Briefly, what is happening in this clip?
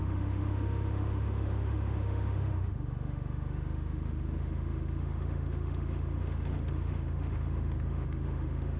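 Vehicle engine running steadily while driving across a field.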